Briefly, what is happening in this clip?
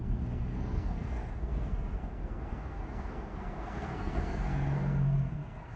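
Road and engine noise heard inside a car moving through town traffic: a steady low rumble.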